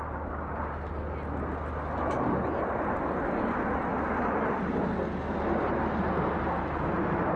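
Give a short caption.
KAI T-50B Golden Eagle jets with General Electric F404 turbofan engines, a steady, loud jet roar with a deep rumble underneath as they fly by in an aerobatic display.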